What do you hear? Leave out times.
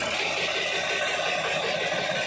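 Escorts Powertrac tractor's diesel engine running.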